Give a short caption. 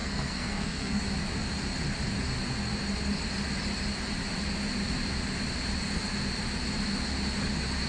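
Night Safari tram running steadily along its track: a low rumble with a steady hum and a thin, steady high-pitched tone above it.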